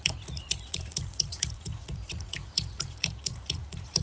Soundscapes > Nature
Spring water drumming